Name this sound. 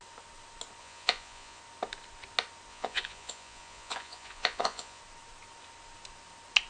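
computer mouse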